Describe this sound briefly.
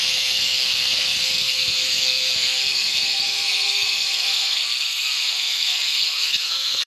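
Angle grinder with a diamond blade cutting a ceramic tile.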